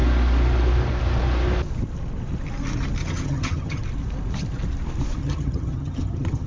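A boat motor runs steadily under wind on the microphone, then stops abruptly about one and a half seconds in. After that come wind and scattered small clicks and knocks from rope and gear being handled on the aluminium boat.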